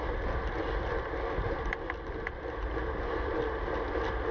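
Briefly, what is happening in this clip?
Wind rushing over a bike-mounted GoPro's microphone at about 37 km/h, with tyre and road noise from a road bike beneath it. The rush is loud and steady, with a few brief dips.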